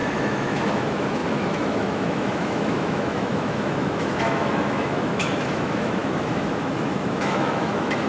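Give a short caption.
Steady loud industrial rumble of a hot-dip galvanizing line.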